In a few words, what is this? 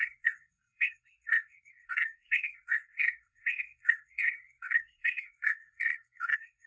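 bulbul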